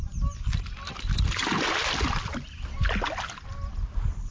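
A small hooked fish thrashing and splashing at the water's surface beside a kayak while being handled: a longer bout of splashing from about a second in, then a shorter one around three seconds. Wind rumbles on the microphone underneath.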